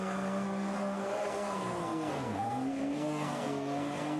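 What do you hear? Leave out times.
Side-by-side UTV engines revving hard while churning through deep mud.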